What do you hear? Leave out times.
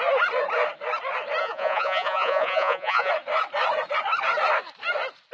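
A pack of hunting dogs barking and yelping without letup, many at once, as they hold a wild boar at bay.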